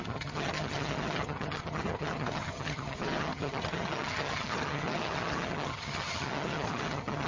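Rushing wind buffeting the microphone over the running noise of a moving passenger train, loud and gusty, with a brief lull about six seconds in.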